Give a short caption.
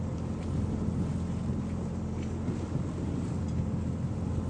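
A boat's engine running at a steady, even drone, under the rush of water along the hull and wind buffeting the microphone.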